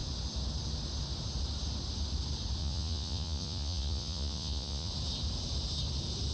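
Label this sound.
insects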